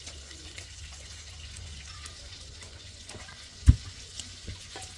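Gravel and small stones scraping and clicking faintly as a toddler digs in a gravel pile with a small toy, with one sharp knock a little under four seconds in.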